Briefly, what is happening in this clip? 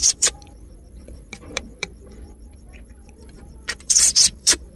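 Sharp beak clicks and taps from an Indian ringneck parakeet at its nest-box hole.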